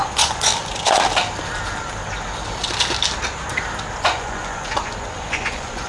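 Scattered scrapes and knocks of a hand trowel and gloved hands working potting soil in a galvanized metal tub, the loudest knock about half a second in.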